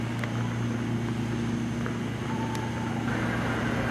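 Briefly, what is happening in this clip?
Steady low hum of an idling vehicle engine.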